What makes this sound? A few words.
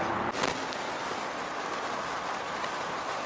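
floodwater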